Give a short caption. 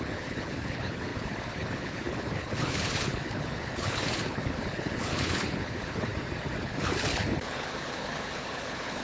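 Car A/C blower fan pushing air out of a dashboard vent with the engine idling, a steady rush of air.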